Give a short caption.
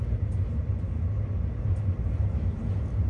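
Track noise of an ICF passenger coach running at speed, heard from inside its air-conditioned 3rd AC compartment.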